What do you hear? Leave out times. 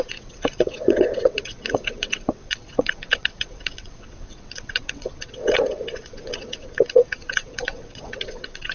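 Underwater sound: a steady scatter of sharp clicks and crackles, with a few dull thumps.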